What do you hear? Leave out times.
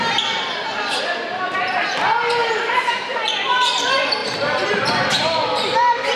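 Basketball being dribbled on a hardwood court during live play, with players' shouts and voices echoing around a large gym.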